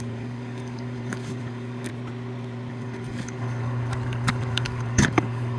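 A screwdriver driving a small screw back into a butane torch's metal head, making a few light clicks and taps in the second half. A steady low hum runs underneath.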